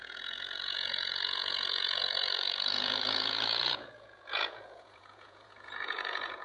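Belarus 510 tractor's diesel engine labouring while hauling a heavily loaded sugarcane trolley, a loud rough noise that drops away suddenly about four seconds in. A short burst and then a second swell follow.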